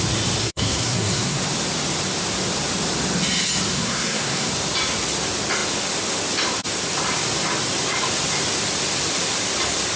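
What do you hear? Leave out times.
Marinated paneer cubes sautéing in a pan on a gas stove: a steady sizzling hiss.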